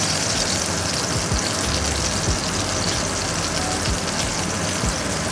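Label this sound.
frying food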